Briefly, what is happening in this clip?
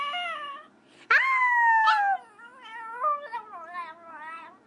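Chihuahua howling.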